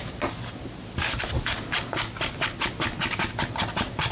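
Small plastic spoon scraping and tapping against toy baking trays while dough batter is scooped into the moulds: a quick run of faint, sharp scrapes, about seven or eight a second, starting about a second in.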